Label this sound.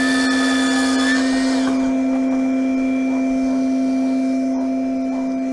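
miter saw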